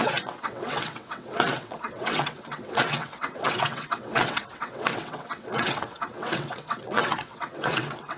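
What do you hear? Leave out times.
Brastemp BWK15 top-load washing machine agitating.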